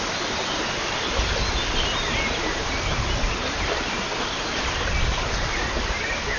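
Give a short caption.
Steady riverside ambience of flowing water and leaves, with scattered short, faint bird chirps.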